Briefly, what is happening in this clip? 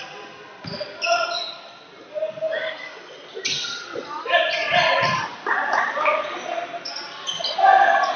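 A basketball bouncing on a wooden sports-hall court during live play, with scattered knocks and players' voices calling out, all echoing in the large hall.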